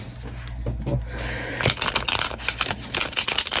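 A new mini tarot deck being riffle shuffled by hand: after a quiet start, the cards flick together in a fast run of clicks lasting about two seconds and stopping just before the end.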